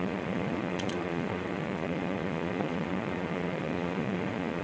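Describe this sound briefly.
Steady cabin noise inside an Airbus A380-800 in flight: an even drone of engines and rushing air, with a few faint clicks along the way.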